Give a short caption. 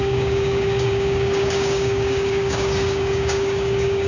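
Belt-driven sheet-metal cutting machine running with a steady humming tone, with a few sharp metallic clanks from aluminium sheets being handled.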